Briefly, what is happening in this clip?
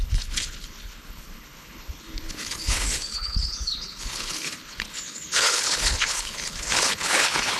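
Irregular crinkling and rustling of handled material, coming and going in short spells, with a few faint bird chirps.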